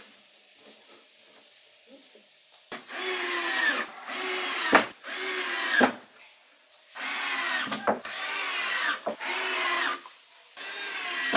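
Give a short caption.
Cordless drill with a screwdriver bit driving screws through a plastic barrel's rim into a wooden frame.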